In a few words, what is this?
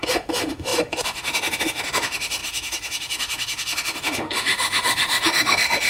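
hand file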